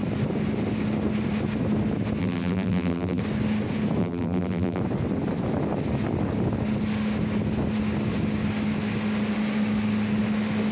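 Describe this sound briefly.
Motorboat engine running under way at a steady speed, a steady hum, with wind buffeting the microphone and water rushing along the hull.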